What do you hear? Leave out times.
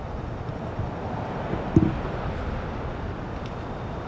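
Steady outdoor background rumble, with two brief low thumps.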